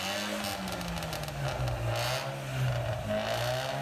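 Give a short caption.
A Chevrolet Aveo engine revved repeatedly through a straight-pipe exhaust.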